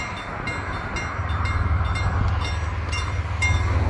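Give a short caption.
Level-crossing warning bells ringing in a fast, steady beat while a Regina X50 electric multiple unit approaches and passes the crossing.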